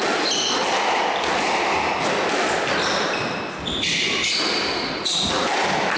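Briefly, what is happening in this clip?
Squash ball and rackets on a wooden-floored court.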